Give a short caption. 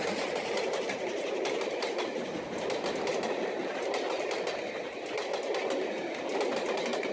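Steam-hauled train of Royal Mail vans passing close at speed, the wheels clattering over the rail joints in quick clicks.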